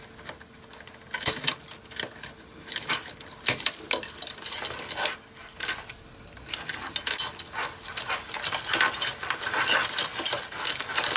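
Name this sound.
wire cutters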